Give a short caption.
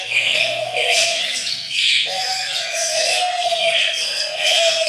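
Budgerigar chicks chirping constantly in the nest box, a dense chatter of high calls.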